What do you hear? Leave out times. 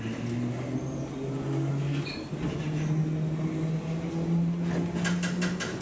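A Bakerloo line train, a 1972 Stock Tube train, pulling away.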